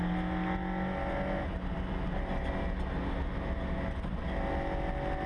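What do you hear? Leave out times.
Toyota AE86's 20-valve four-cylinder engine at racing speed, heard from inside the cabin, its note climbing in pitch under full throttle and dropping back at gear changes and lifts, with two long pulls up through the revs. Steady road and wind noise runs beneath it.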